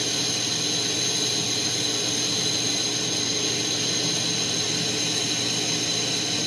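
Steady hiss of a propane-oxygen glassworking torch flame turned down to a narrow pointed flame, with a steady low hum under it.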